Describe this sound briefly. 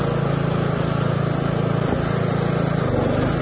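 Westwood S1300 ride-on mower's engine running steadily while driving.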